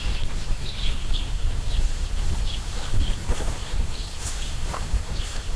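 Outdoor wind rumbling on the microphone, with a bird chirping again and again over it.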